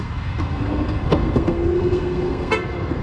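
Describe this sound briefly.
Steady low traffic rumble in an open parking lot.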